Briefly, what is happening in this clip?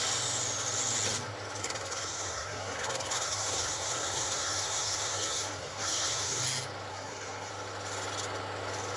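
Wood lathe driven by a 0.27 kW single-phase electric motor, running with a steady low hum, while a hand-held turning chisel cuts the spinning wooden workpiece.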